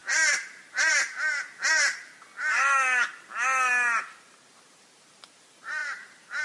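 Torresian crow (Corvus orru) calling: a run of five short caws, then two longer drawn-out caws, then two fainter short caws near the end.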